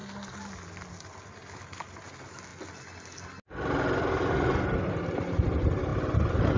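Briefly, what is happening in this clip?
Motor scooter engine running steadily while riding.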